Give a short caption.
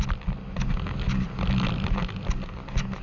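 Sea-Doo personal watercraft running at speed, a steady engine drone under frequent irregular sharp slaps as the hull hits the chop and throws spray.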